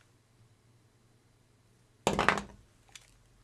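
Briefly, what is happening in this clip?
Clicks, clatter and knocks of a cordless drill and a plastic filament spool being handled on a desk.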